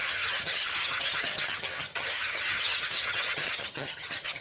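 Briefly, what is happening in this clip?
Wire whisk beating a thick sour cream and cream of chicken soup mixture in a large plastic bowl, a steady rapid scraping and swishing.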